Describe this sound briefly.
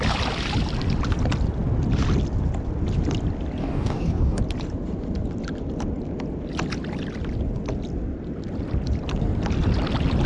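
Wind buffeting an outdoor microphone and small waves slapping and gurgling against a sit-on-top kayak's hull, with scattered sharp clicks and splashes.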